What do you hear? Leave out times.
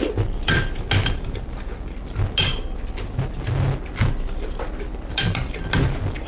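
Close-miked eating sounds: a plastic spoon clinking and scraping in a glass bowl of stew, with chewing and wet mouth sounds, in sharp irregular clicks and clacks.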